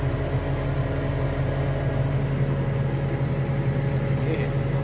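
Tractor engine running steadily, heard from inside the cab as a constant low drone.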